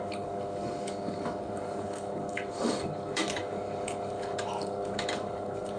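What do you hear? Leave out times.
Two people eating spaghetti: forks and knives clicking and scraping on plates, with chewing, over a steady low hum.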